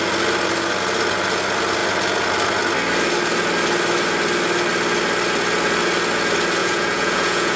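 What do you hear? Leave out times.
Face mill on a Sieg benchtop milling machine cutting down the side of a mild steel bar: a steady motor whine with cutting noise.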